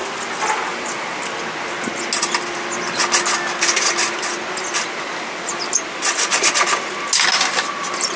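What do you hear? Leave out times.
Ratchet wrench clicking in short runs of rapid clicks as bolts on a steel scooter side-box bracket are tightened.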